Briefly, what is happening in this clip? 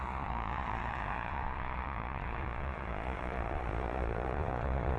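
Twin-engine jet airliner at take-off thrust, climbing out toward and over the listener.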